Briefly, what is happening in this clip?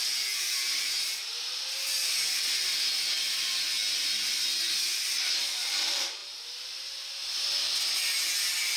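Angle grinder with an abrasive cut-off wheel cutting through a steel S10 truck frame rail: a loud grinding hiss over the motor's whine, which wavers as the wheel bites.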